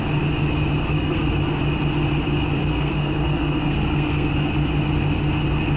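Steady machine hum with a constant high whine, unchanging throughout.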